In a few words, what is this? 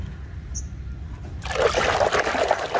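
water pouring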